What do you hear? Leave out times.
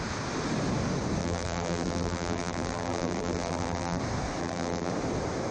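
Loud, steady rush of river whitewater rapids at medium-high flow, heard from a kayak running them.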